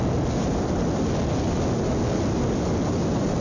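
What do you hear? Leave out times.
Toyota Tacoma off-road rally truck driving fast on a desert dirt track: a loud, steady rumble of the truck at speed with wind rushing over the hood-mounted microphone.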